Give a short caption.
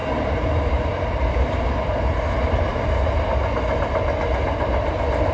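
Intermodal freight train's container wagons rolling past, a steady rumble of wheels on the rails.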